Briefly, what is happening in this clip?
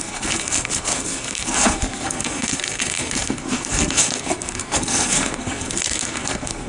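Fabric-covered foam cheek pad and liner of a Ski-Doo BV2S snowmobile helmet being handled and pressed into the shell: rustling and crinkling, with scattered sharp clicks and snaps.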